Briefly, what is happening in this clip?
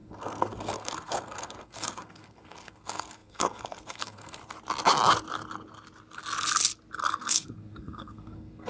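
Close handling sounds, no speech.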